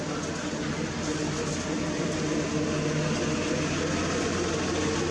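A steady engine drone with a low hum, growing gradually louder.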